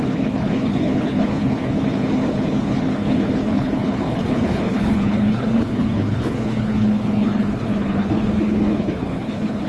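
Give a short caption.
KiHa 47 diesel railcar's engine idling steadily while the train stands in the station.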